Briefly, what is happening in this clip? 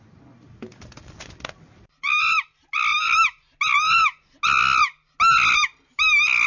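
Vervet monkey calling.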